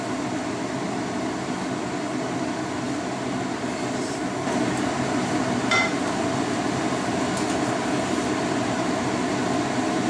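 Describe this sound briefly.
Steady rushing kitchen noise with a few sharp metal clinks of cookware and utensils.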